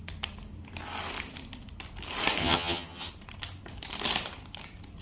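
Foil-lined plastic cracker bag crinkling and rustling as small hands grip it and pull it open, in irregular bursts that are loudest about two and a half and four seconds in.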